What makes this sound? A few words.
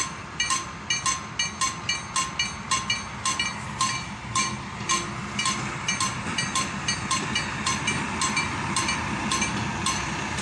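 crossing bell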